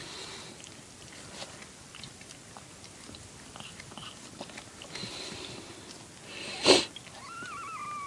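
Mother cat licking and chewing at her newborn kittens: soft wet clicking mouth sounds throughout. A short, loud burst of noise a little past halfway, then a single thin mew of a newborn kitten, about a second long, rising and then falling.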